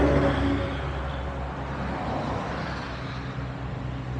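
A road vehicle going past, its engine hum loudest right at the start and then easing into a steady drone of traffic.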